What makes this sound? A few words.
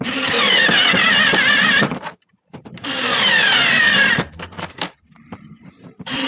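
cordless screwdriver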